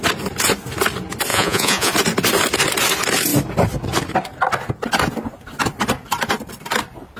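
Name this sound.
snack packaging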